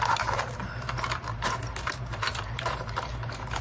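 A clear plastic bag crinkling and crackling as it is handled, with light, irregular clicks of long acrylic nails on the plastic.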